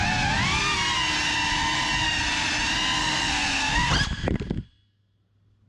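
FPV quadcopter's brushless motors whining, several tones rising and falling together with the throttle. A few sharp knocks come just after four seconds as the drone hits furniture and comes to rest, and the motors stop, leaving only a faint low hum.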